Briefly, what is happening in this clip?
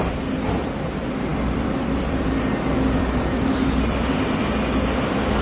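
DR1000 diesel railcar's engine running with a steady hum.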